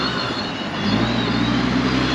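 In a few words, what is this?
power tool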